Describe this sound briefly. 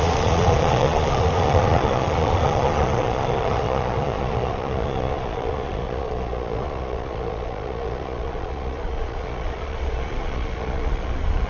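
Train noise throughout.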